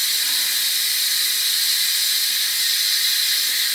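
Instant Pot electric pressure cooker venting steam through its pressure-release valve during a quick release: a steady hiss as the pressure bleeds off before the lid can be opened.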